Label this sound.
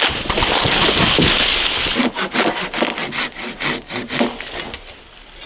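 hand saw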